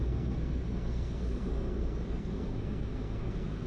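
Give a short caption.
Car engine and tyre noise heard from inside the cabin while driving: a steady low drone.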